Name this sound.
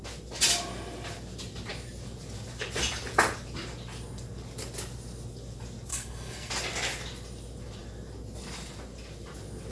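room tone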